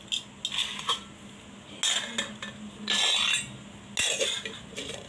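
Stainless-steel cooking pots, lids and a steel tumbler clinking as they are handled, a string of sharp metallic clinks with a longer rattle about two and a half seconds in. A steel lid is set back onto a pot near the end.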